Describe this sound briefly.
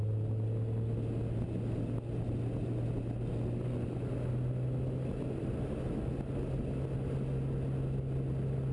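Supercharged K20/K24 engine of a 2008 Honda Civic Si, heard from the outside of the moving car.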